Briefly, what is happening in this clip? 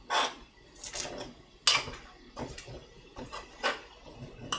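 A utensil scraping and clinking against the inside of an earthenware ttukbaegi pot as egg mixture is stirred over the heat. The strokes come in an irregular series of short scrapes.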